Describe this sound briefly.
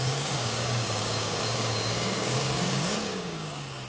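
Turbocharged diesel engine of an International super farm pulling tractor running hard under load down the track.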